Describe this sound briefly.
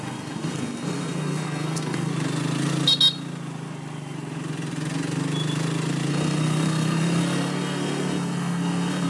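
Motorcycle engine of a tricycle (motorcycle with sidecar) running steadily under way, heard from inside the sidecar.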